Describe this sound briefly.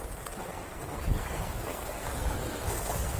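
Steady low rumble of wind noise on the microphone.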